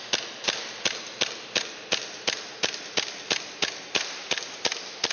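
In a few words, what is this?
airsoft pistol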